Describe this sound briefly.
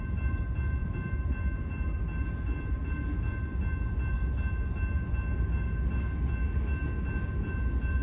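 Freight train cars rolling through a grade crossing: a loud, steady low rumble of wheels on rail. The crossing's warning bell rings continuously over it.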